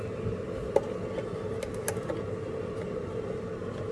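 Light clicks and taps from handling spice containers and a measuring spoon over a plastic mixing bowl, the sharpest about a second in and a few fainter ticks around two seconds, over a steady hum.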